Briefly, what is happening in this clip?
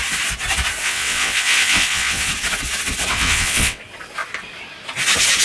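Rubber-gloved hand scrubbing kitchen cabinet fronts and a stainless-steel sink with a sponge: a steady rubbing noise in strokes, broken by a few short pauses.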